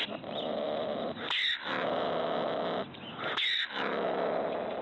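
Ringtail (Bassariscus) calling: drawn-out rough calls, each a second or more long, broken by two short, loud, sharp cries about two seconds apart, then shorter, quieter calls near the end.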